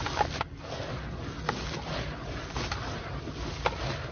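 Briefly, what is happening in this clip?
Hands crumbling and squeezing soft cement lumps in a basin of shallow water: continuous gritty crunching and wet sloshing, with many short sharp crackles as the chunks break and drop.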